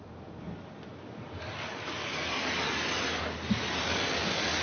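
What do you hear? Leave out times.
Automatic car wash spraying soap onto the car, heard from inside the cabin.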